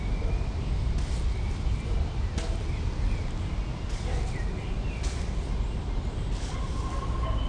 slowly walking the dunes, train passes behind the river
Na Otok, Kamnica, Slovenia, 18 May 2015, 19:31